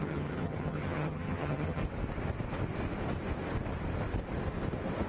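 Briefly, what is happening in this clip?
Motorcycle engine running amid surrounding road traffic of trucks and cars, the bike moving slowly in congestion.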